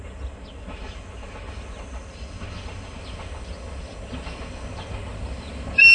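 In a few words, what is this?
locomotive horn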